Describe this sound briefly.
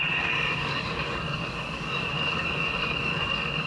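Freight train of oil tank cars rolling past, played from a railcam stream through laptop speakers.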